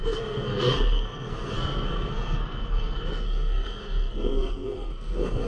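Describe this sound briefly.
Yamaha YZ250 motocross bike's engine revving hard and easing off again and again as it is ridden around a dirt track, heard from the bike with a steady low wind rumble on the microphone. Short knocks and clatter come through at intervals.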